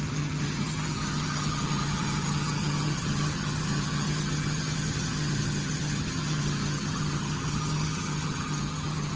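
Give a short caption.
Wood-Mizer portable band sawmill sawing a cypress log: the mill's engine runs steadily under load as the band blade travels through the wood.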